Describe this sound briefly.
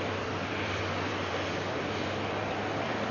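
Airbus A380-800's four Rolls-Royce Trent 900 turbofans running steadily as the airliner comes in on final approach with its landing gear down.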